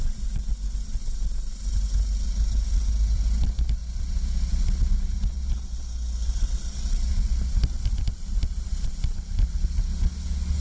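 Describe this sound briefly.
Racing kart engine running at speed, heard from the kart itself as a steady low drone, with a loud rushing hiss of wind over the onboard camera's microphone.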